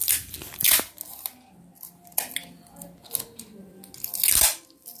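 A handful of short rasping tears, the longest and loudest near the end: adhesive tape being pulled off its roll and torn while wrapping small tissue-paper balls.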